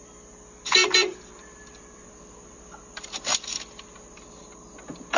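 A few sharp clacks and knocks from a car door being slammed and handled, the loudest about half a second in with a short rattle after it, then smaller clicks around three seconds in and again near the end.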